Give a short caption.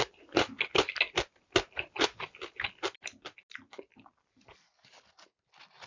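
Close-miked eating sounds: chewing with runs of wet crunches, broken by short pauses.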